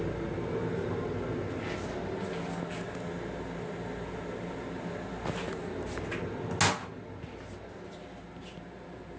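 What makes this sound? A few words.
toilet lid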